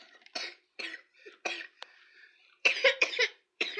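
A young boy coughing over and over, about ten short coughs in a row, the loudest a quick cluster about three seconds in. He has a cold.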